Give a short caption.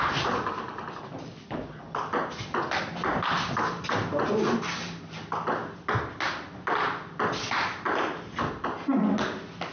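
Table tennis rally: the ball clicks in quick succession off the table and the bats. One bat carries SPINLORD Feuerstich OX long-pips rubber on a Sword 309 defensive blade, used for backhand attacks against backspin. The rallies are broken by short pauses.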